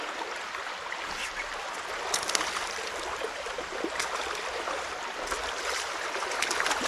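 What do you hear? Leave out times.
Creek water running steadily over a shallow riffle, an even rushing and babbling.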